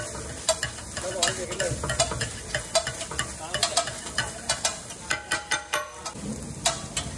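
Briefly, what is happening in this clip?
A metal spatula scraping and tapping on a large flat griddle (tawa) as egg and chopped vegetables are scrambled and fried, over a sizzle.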